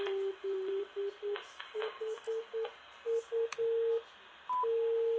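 Non-directional beacon heard on a Malahit-clone SDR receiver tuned in upper sideband near 407 kHz: a mid-pitched tone keyed on and off in Morse dots and dashes, its pitch stepping up slightly about two seconds in as the tuning is nudged. Near the end the tone is held long and steady, with a brief higher beep just before it.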